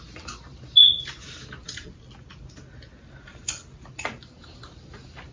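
Close-up eating sounds from someone eating a seafood boil with her fingers: scattered short mouth clicks and smacks while handling the food, with one sharper click and brief ring about half a second in.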